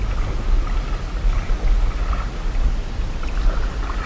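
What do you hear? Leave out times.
Canoe paddling on a lake: the paddle repeatedly dipping and pulling through the water, with splashes, drips and water washing along the hull, over a steady low rumble.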